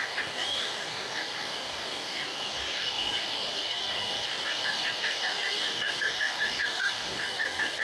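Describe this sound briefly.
Forest ambience.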